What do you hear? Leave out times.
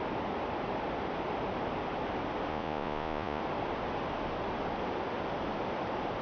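Steady rushing of the James River's water flowing over rocks, an even hiss-like roar with no breaks.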